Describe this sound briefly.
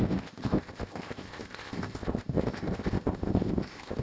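Wind buffeting the microphone: a low, uneven rush that swells and drops in irregular gusts.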